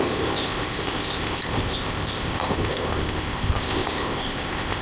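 Wild birds calling: a series of short, high chirps that each fall in pitch, repeating every half second or so, with fainter lower calls underneath and a low outdoor hum.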